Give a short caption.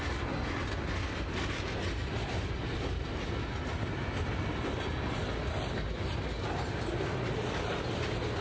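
Freight cars of a CSX freight train rolling steadily past close by: a continuous loud noise of steel wheels running on the rails, with a light clatter over the rail joints.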